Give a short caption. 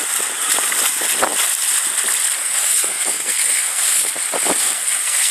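Storm wind rushing through the trees with rain, a steady loud hiss. It is broken now and then by short sharp knocks or splashes.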